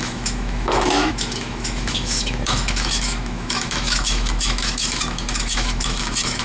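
Irregular light clinks and scrapes of metal tools against tins and dishes, over a steady low hum, with a brief squeak about a second in.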